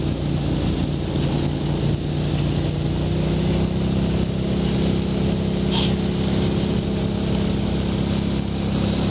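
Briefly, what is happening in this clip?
Single-cylinder four-stroke ATV engine running under way. Its pitch dips and climbs back several times as the throttle is eased off and opened again.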